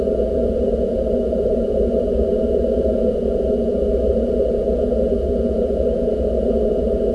Biliakiemis, Lithuania, dam drone 2
a pair of contact mics and LOM geophone on a fence of the dam